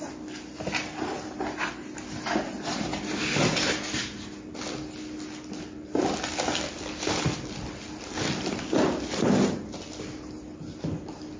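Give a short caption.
A cardboard carton being unpacked by hand.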